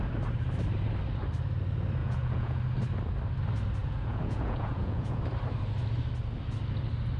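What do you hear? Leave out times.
Triumph Bonneville T120's 1200 cc parallel-twin engine running on the move.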